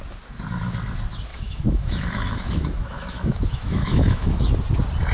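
A horse whinnying several times over a steady low rumble.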